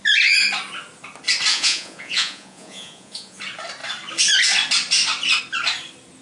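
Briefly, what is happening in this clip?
Pet cockatiels and budgerigars calling.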